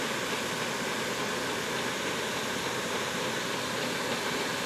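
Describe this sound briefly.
Air-blast orchard sprayer's 75 cm axial fan running, blowing a steady rushing stream of air and spray mist out through its nozzles.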